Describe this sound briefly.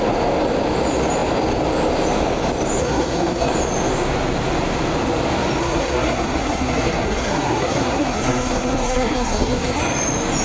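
Inside a São Paulo Metro Frota E (Mafersa/Alstom Milênio) subway car running through a tunnel.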